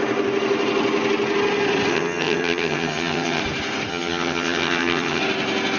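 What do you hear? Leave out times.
Steam traction engine driving a large circular saw bench by a long flat belt.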